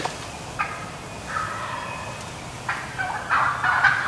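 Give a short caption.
Wild turkeys calling close by: hens yelping and cackling excitedly in quick runs of notes, with a gobbler among them.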